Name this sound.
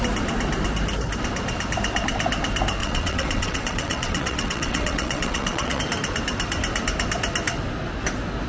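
crossing signal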